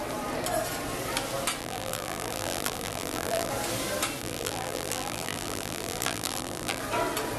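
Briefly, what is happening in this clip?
Fried rice sizzling on a hibachi steel flat-top griddle, with irregular clicks and scrapes of the chef's metal spatulas chopping and tossing the rice against the plate.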